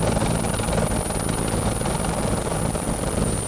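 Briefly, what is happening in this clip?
Turbine helicopter descending to land on a helipad, loud and close: a steady high turbine whine over the low beat of the main rotor.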